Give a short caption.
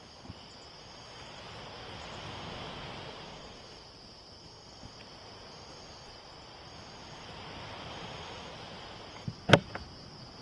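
Outdoor forest ambience: insects buzz steadily, with a regularly pulsing chirp above the buzz.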